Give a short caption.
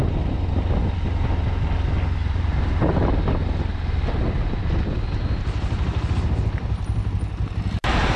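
Motorcycle engine running at road speed with wind rushing over the helmet microphone, as a steady low hum under a noisy rush.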